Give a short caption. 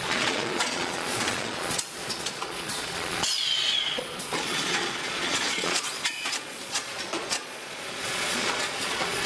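Automatic rice vacuum packing machine running, with continuous mechanical clatter and clicking.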